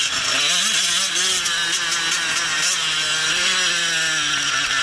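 Two-stroke 85 cc motocross bike engine, a Husqvarna TC 85, revving up and down repeatedly as it is ridden, with its pitch rising and falling, and a few sharp clicks.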